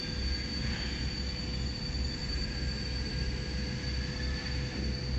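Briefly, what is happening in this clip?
Multi-spindle CNC wood router running, its spindle giving a steady high-pitched whine as the bit routes a pattern into a fibreboard panel, over a lower steady tone and a rumble from the machine.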